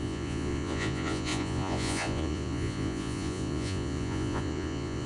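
Steady low hum of kitchen appliances, with a few light clicks and knocks scattered through it.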